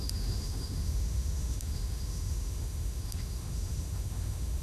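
Open-air wildlife ambience: a steady low rumble under thin, high whistles, each held for about half a second to a second at slightly shifting pitch, with a sharp tick about every second and a half.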